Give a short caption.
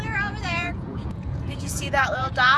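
Steady low road and engine rumble inside a car's cabin while driving at highway speed.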